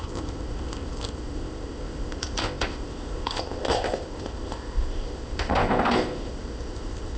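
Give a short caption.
Metal spoon clinking and scraping against a small ceramic bowl as fermented shrimp paste is scooped into it.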